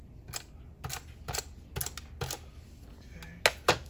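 Clicks and taps from a tape runner being pressed and dabbed on cardstock, about one every half second, with two louder knocks close together near the end as it is set down on the mat.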